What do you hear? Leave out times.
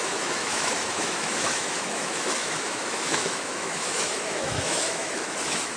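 Steady rushing noise of heavy rain and floodwater.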